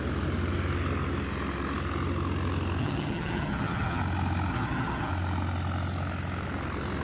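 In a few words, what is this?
aircraft engine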